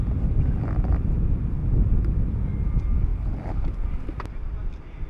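Outdoor wind buffeting the microphone, a loud, uneven low rumble, with a single sharp click about four seconds in.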